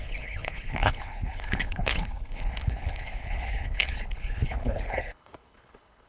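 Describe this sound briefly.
Underwater shot of a band-powered wooden speargun.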